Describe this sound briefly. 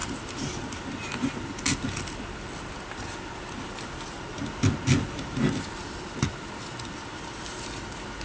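Camera neck strap being threaded through a Sony a5100's strap lug and pulled through by hand.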